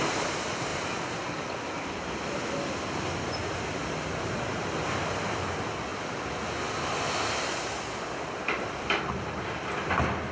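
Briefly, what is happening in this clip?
Side launch of a cargo ship: the hull drops sideways off the slipway into a canal, and a great mass of water rushes and splashes, swelling and easing. Several sharp bangs cut through it.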